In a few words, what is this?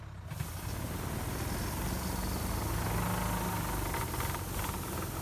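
tree shaker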